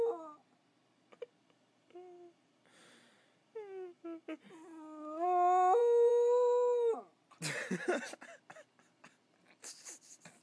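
Puppy howling up close: a long howl that ends about half a second in, a few short yelps, then a second howl that rises in pitch and holds before cutting off. Near the end comes a short burst of rustling noise and a few faint clicks.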